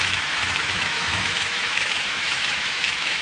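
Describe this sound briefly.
HO scale model trains running on Kato Unitrack: a steady, dense rattle of metal wheels rolling on the rails, made of many rapid clicks.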